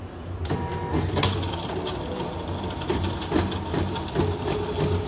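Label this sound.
embroidery machine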